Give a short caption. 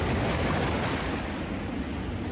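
Ocean surf breaking and washing up a sandy beach.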